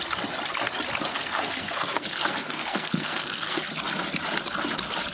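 Camel milk pouring in a thick, steady stream from a plastic jerrycan into a large aluminium pot already part-full of frothy milk, splashing as it lands.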